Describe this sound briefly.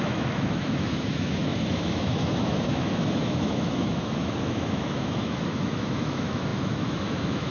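Ocean surf breaking on a beach.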